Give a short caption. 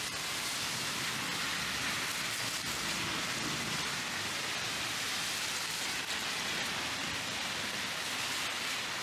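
Heavy rain downpour.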